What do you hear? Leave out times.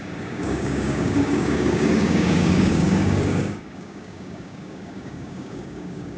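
Vintage tram running past close by on street track.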